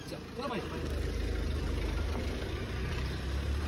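A car engine running close by as a low, steady rumble that grows louder about a second in and then holds.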